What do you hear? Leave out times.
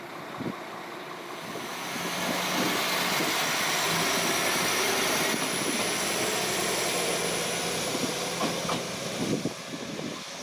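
Train wheels moving over station track.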